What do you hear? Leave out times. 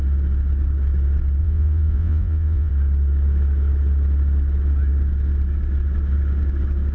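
Aeronca Champ's piston engine and propeller running steadily at takeoff power during the takeoff roll and climb-out, heard from inside the small cabin as a loud, even drone.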